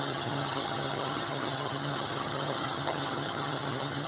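Thick curry gravy sizzling steadily in a frying pan over a gas flame as it is stirred.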